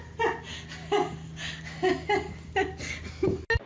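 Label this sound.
laughter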